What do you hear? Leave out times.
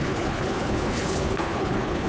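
Steady low hum of room background noise, like an air conditioner or fan.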